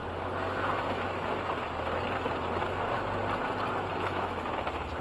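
Off-road SUV's engine running steadily at low revs, heard from inside the cabin while the vehicle crawls along a muddy rutted track, under a steady wet hiss.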